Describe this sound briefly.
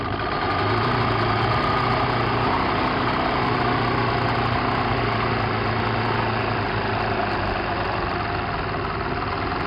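Johnson 140 hp V4 two-stroke outboard running loud and steady on a garden-hose flush hookup, its propeller spinning in the air.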